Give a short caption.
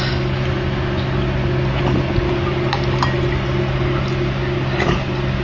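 A steady low hum.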